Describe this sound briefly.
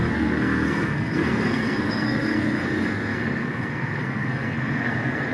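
A motor vehicle running steadily: a low engine hum under a continuous rush of road noise.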